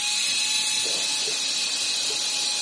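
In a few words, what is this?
angle grinder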